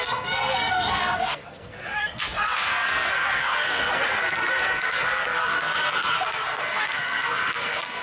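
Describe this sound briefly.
Race crowd shouting and cheering, many voices overlapping.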